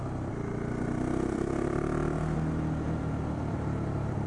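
The 2012 KTM 690 Duke's single-cylinder engine running steadily under way as the bike climbs. Its pitch rises slightly about a second in, then eases back a little past the middle.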